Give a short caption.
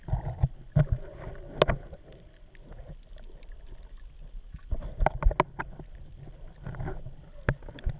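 Water sloshing and bubbling around a camera held just below the surface while snorkelling, heard muffled as a low rumble with short knocks.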